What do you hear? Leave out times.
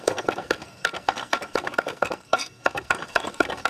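Heavy cleaver chopping chillies, garlic and shallots on a thick wooden block.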